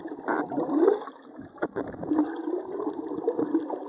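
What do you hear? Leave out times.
Gurgling, bubbling water heard from underwater through an action camera's housing, muffled, with a low wavering hum and scattered knocks.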